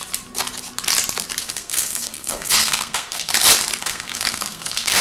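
The wrapper of a hockey card pack being pulled open and crinkled by hand: a dense crackling that comes in several bursts, loudest near the end.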